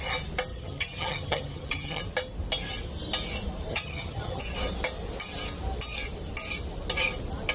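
Metal spatula scraping and tapping on a flat iron tawa as egg-yolk masala is spread and fried, about two strokes a second, with the masala sizzling between strokes.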